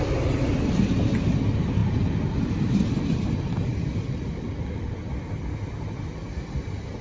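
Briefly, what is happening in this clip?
A freight train passes, led by a class 47 diesel locomotive with a Sulzer engine, hauling a dead class 458 electric multiple unit on its own wheels.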